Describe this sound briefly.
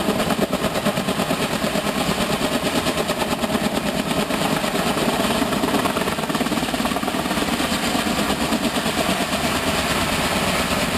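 Kaman K-Max K-1200 helicopter in flight, its twin intermeshing rotors beating in a fast, steady thudding over the turbine's running, loud throughout.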